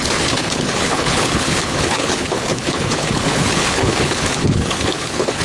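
Heavy rain pelting a vehicle, a dense steady hiss full of sharp drop impacts, with a brief low thump a little before the end.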